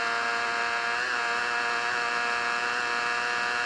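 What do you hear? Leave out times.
Racing motorcycle engine heard onboard at high revs, with a steady rush of wind.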